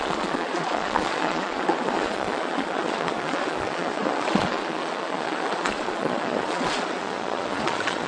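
Steady rushing of the North Fork of the Virgin River flowing through the canyon.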